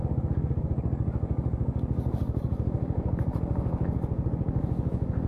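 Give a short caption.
Motor scooter engine running steadily under the rider at riding speed on a gravel road.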